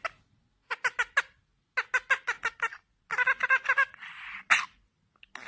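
Budgerigar chirping in quick runs of short, high chirps, four and then six in a row, going into a longer warbling chatter about three seconds in. A single sharp click near the end is the loudest moment.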